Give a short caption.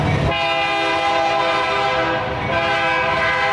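Locomotive air horn sounding a steady chord in several long blasts with short breaks between them, the last blast sagging slightly in pitch as the locomotive passes. Under it, the low rumble of a passing freight train.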